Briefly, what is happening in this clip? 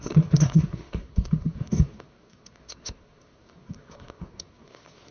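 Computer keyboard typing.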